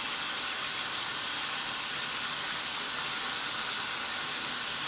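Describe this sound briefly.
Bathroom tap running steadily into a sink: a constant, even hiss of falling water.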